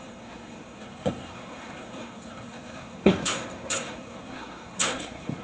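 A handful of sharp knocks and taps on a wooden tabletop as a rolling pin and dough are handled, spaced irregularly, with the loudest knock at the very end.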